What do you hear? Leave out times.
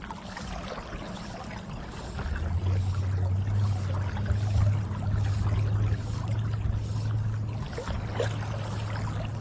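River water flowing and rippling steadily.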